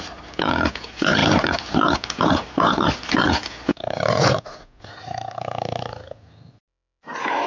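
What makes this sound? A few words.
pig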